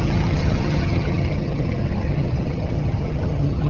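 Force Gurkha 4x4's diesel engine running steadily at low revs, a deep even rumble.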